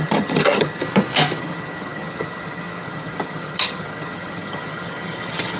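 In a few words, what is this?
handling noise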